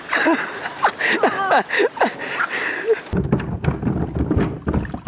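Water rushing across a flooded road, with people shouting in short rising and falling calls. About three and a half seconds in it cuts abruptly to heavy wind buffeting the microphone, a deep rumble with sharp knocks.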